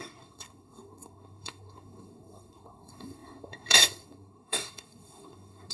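Eating corn on the cob close to the microphone: soft chewing and mouth sounds, with two louder crunchy bites about three and a half seconds in and just before five. A faint steady low hum runs underneath.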